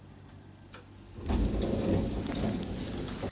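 Ropeway gondola's cabin door sliding open about one and a half seconds in, with a loud rumbling rattle that runs on, and a few sharp clicks near the end.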